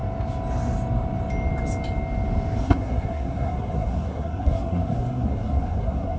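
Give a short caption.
Inside an X60B (Alstom Coradia Nordic) electric commuter train running into a station.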